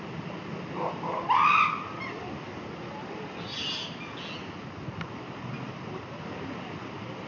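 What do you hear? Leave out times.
Chimpanzee cries over a steady background hiss.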